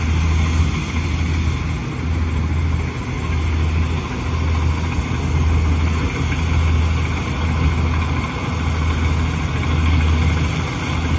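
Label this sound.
combine harvester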